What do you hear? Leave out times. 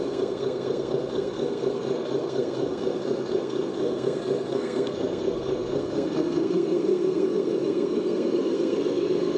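Diesel truck engine sound from an RC truck's sound unit, idling steadily with a fast, even beat.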